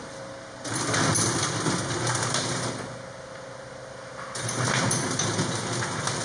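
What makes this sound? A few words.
booklet maker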